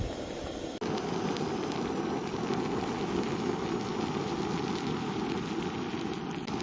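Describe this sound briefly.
Masala-coated whole fish sizzling in hot oil on a flat iron griddle (tawa) over a gas burner, a steady loud sizzle as it cooks through.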